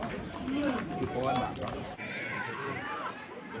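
Men's voices shouting and calling to one another across a football pitch during open play, with a short held call a little past halfway.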